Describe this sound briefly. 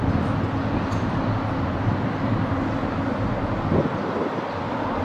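Steady rumble of jet engines at taxi idle as a Boeing 777 airliner taxis, with a faint steady hum running through it.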